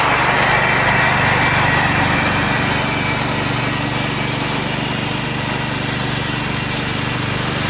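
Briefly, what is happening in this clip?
1969 Ford 140 garden tractor's engine running steadily under load, its mower deck mulching leaves.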